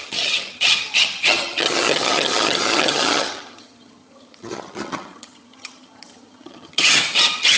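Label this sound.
cordless drill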